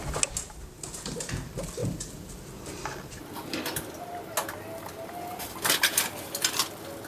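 A skinny pig (hairless guinea pig) eating hay: repeated crisp crunches and crackles of dry hay stalks as it pulls and chews them.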